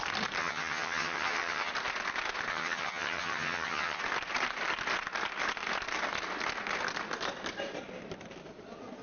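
Audience applauding, dying away over the last couple of seconds.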